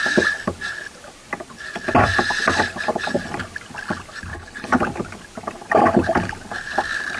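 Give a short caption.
Spinning reel on a jigging rod buzzing while a hooked amberjack is fought from a kayak, mixed with sharp knocks.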